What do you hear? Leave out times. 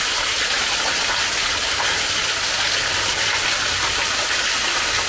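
Small waterfall: a thin stream pouring off a rock ledge and splashing onto rocks, making a steady hiss of falling water.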